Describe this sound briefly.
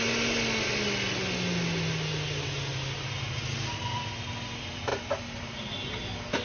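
Miyako electric juicer running as orange is pushed through it.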